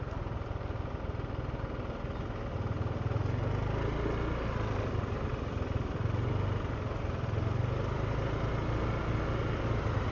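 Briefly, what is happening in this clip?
Motor scooter's engine running steadily as it is ridden: a low hum under a rushing noise.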